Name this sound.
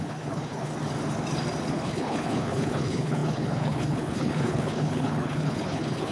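motor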